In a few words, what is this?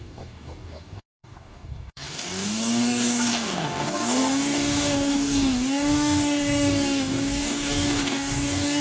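string trimmer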